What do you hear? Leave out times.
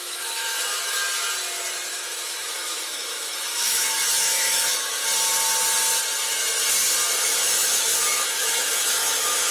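Evolution toothed-blade chop saw cutting through steel tubing.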